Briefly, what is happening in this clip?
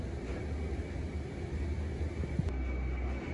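Canal lock gate machinery running: a steady low rumble.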